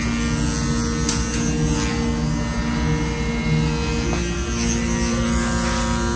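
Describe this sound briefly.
Electric barber clippers running with a steady hum.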